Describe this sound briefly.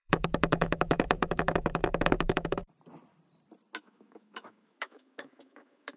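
Kinetic sand crunching and crackling as a wooden rod presses down into it in a glass.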